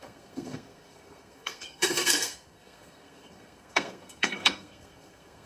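Dishes clattering: a plate and utensils knocking and scraping, with a longer rattle about two seconds in and three sharp clinks about four seconds in as the plate is set down on the gas stove's iron grate.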